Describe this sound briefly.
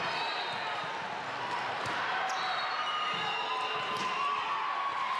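Volleyball being played in a large hall: scattered sharp ball contacts and short sneaker squeaks over a steady, loud din of many voices from players and spectators.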